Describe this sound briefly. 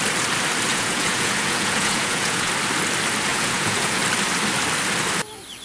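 Steady rush of a fast, shallow river pouring over boulders.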